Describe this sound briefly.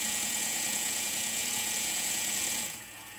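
Lego Technic W12 engine model driven by an electric motor, its motor and plastic mechanism running with a steady high whine.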